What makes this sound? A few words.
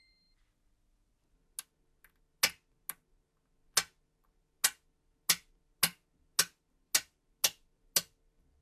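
magnetic balls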